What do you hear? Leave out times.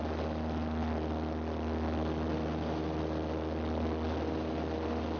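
Citabria's piston engine and propeller opening up suddenly to high power for the takeoff roll, a loud steady drone heard from inside the cockpit.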